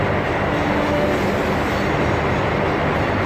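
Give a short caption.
Woodworking machinery of a horizontal finger-joint line running with a loud, steady mechanical noise.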